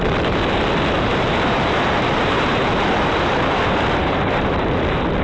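Loud, steady roar of wind buffeting the microphone mixed with engine noise, from a car moving on the freeway as a landing jet airliner passes low overhead.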